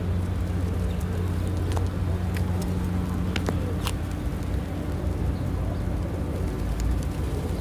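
Outdoor ambience by a flock of feral pigeons on a paved square: a steady low hum runs throughout, with a few sharp clicks near the middle, the loudest about three and a half seconds in.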